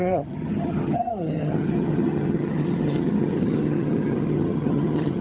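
A motor running steadily with a constant low hum, under brief speech at the start.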